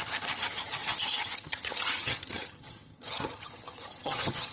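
Bacon bits shaken from a plastic bag onto a salad, with the bag crinkling and the bits ticking down for the first couple of seconds. After a short lull, the salad is tossed in a stainless steel bowl, leaves rustling and the utensil clicking near the end.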